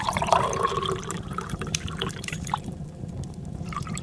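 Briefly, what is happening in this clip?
Water trickling and dripping over a low steady rumble.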